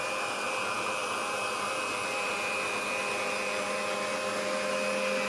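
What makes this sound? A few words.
stand mixer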